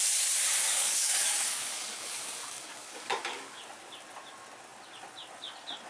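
Water poured into a kadai of hot oil and frying crab, hissing loudly and dying away over about two seconds. A sharp knock comes a little past two and a half seconds in, then a small bird chirps repeatedly, about three short chirps a second.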